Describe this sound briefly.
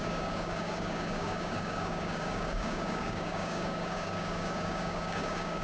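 Film projector running.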